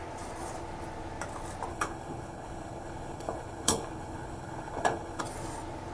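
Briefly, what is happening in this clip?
Perforated steel spatula clinking and scraping against a stainless steel pot while stirring chicken in gravy. The clicks are scattered and irregular.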